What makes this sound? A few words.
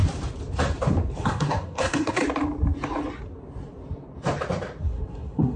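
handling noise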